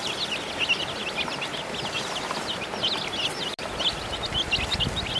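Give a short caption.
A few sharp knocks.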